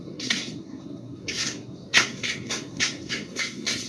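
Black pepper shaker shaken over a mixing bowl: two single shakes, then a quick run of about five shakes a second from about one and a half seconds in.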